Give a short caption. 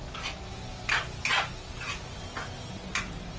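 Metal cooking utensil clinking and scraping against a wok as a vegetable stir-fry is stirred, in irregular sharp clinks.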